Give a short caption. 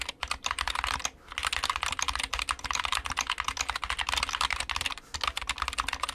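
Fast typing on a mechanical keyboard with Gateron Optical Brown tactile switches, spring-swapped and filmed.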